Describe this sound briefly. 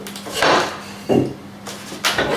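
Knocks and clatters of wood and metal as a wooden workbench jig and its clamps are handled and adjusted.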